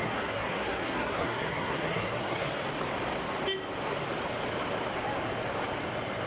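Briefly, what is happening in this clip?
Motor vehicles driving slowly through a flooded street: engines running under a steady swish of churned floodwater, with a few short car-horn toots.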